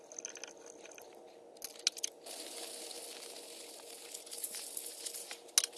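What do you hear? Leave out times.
Light clicks, taps and scrapes of small steel parts as a boring head is handled and its screws are turned with a hex key.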